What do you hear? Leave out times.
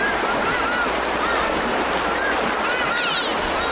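Wild birds calling.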